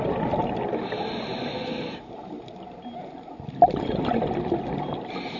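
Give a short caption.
Scuba regulator breathing underwater.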